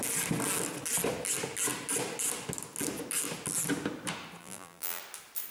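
Hand ratchet clicking in quick, even back-swings, about four a second, as Torx T25 screws are loosened; the clicking stops about four seconds in, followed by a few faint knocks.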